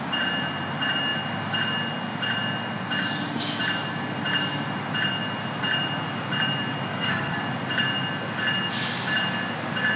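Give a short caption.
Metrolink F125 diesel-electric locomotive departing.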